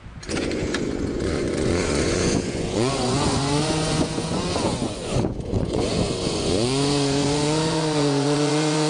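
Chainsaw cutting through a fallen log. The engine pitch wavers and sags as the chain works through the wood, drops briefly a little past halfway, then rises and holds high and steady.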